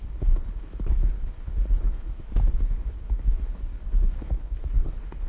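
Footsteps in snow and knocks from a hand-held camera carried while walking, over a heavy, uneven low rumble of handling and wind on the microphone.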